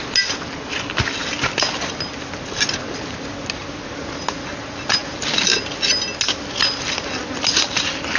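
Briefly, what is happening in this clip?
Large knife blade prodding into dry leaf litter, wood and stones under a rotten log.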